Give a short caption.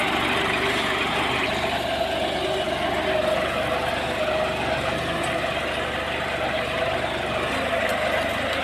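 John Deere 5405 tractor's three-cylinder diesel engine running steadily under load while pulling a tine cultivator through the soil.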